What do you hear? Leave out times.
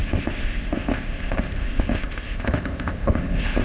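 Wind buffeting the microphone: a constant low rumble with a noisy hiss, dotted with many small clicks and creaks.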